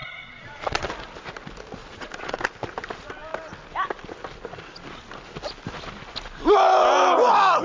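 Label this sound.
football players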